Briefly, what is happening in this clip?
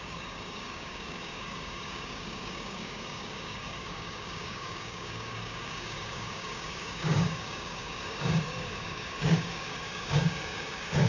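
Southern Railway Class S100 USA tank 0-6-0T steam locomotive working its train toward the listener: a steady hiss of steam from open cylinder drain cocks.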